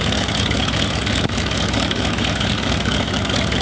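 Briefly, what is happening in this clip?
Vought F4U-5N Corsair's Pratt & Whitney R-2800 eighteen-cylinder radial engine idling steadily on the ground, propeller turning.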